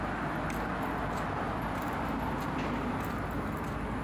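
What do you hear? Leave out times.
Roadside traffic.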